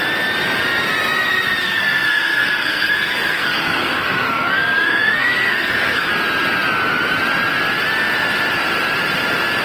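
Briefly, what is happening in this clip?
BetaFPV Beta95X V3 cinewhoop quadcopter's brushless motors whining in flight, the high pitch rising and dipping as the throttle changes.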